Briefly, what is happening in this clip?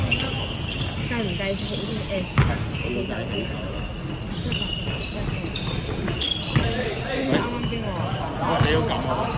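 Basketball game sounds on a hardwood court in a large, echoing sports hall: the ball bouncing in repeated sharp knocks, brief high squeaks from the players' shoes, and indistinct shouts from the players.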